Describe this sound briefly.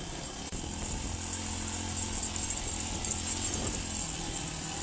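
Dirt bike engine running steadily as the bike rides a gravel fire road at about 20 mph, heard from a helmet-mounted camera.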